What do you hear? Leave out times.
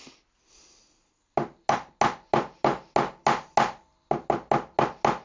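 Soft-faced mallet tapping on an aluminium tank drive sprocket, knocking the toothed sprocket ring down onto its hub.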